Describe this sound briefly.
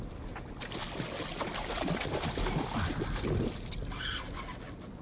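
Fishing reel being wound in during a fight with a bonito.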